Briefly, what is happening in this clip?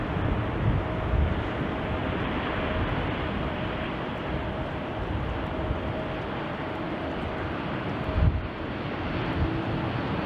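Jet engines of a Boeing 787 Dreamliner (GEnx turbofans) during landing and rollout: a steady jet rumble with a faint humming tone.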